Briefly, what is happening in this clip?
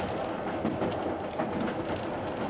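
A passenger train running, heard from inside the carriage.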